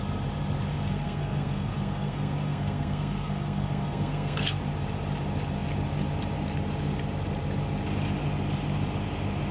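A steady low hum, with a short scraping rustle about halfway through and soft rustling near the end.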